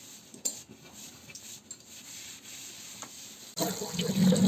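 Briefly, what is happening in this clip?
A few faint clicks.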